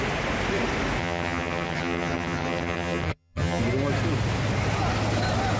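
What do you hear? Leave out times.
Floodwater rushing and splashing along a street.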